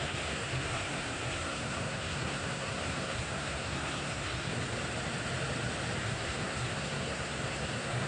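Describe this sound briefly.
Small waterfall pouring over rocks close by: a steady rushing of water with no break.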